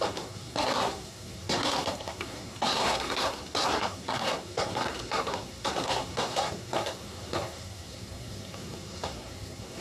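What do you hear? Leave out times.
Hard plastic toy cars and trucks knocking, rattling and scraping as they are handled and pushed on a concrete floor.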